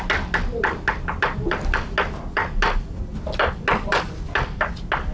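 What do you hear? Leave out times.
Chalk writing on a blackboard.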